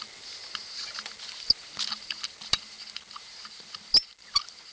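Small clicks and rustles of dry grass against a shotgun and its barrel-mounted gun camera as the gun is shifted, with four sharp knocks, the loudest about four seconds in, over a faint steady high hiss.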